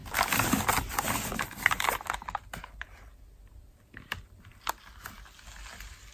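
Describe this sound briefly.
Aluminium foil and paper wrapping of a fireworks cake crinkling as it is handled and pressed, in two spells.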